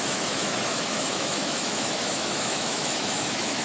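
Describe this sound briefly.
Steady rush and hiss of a waterfall cascading down rock ledges.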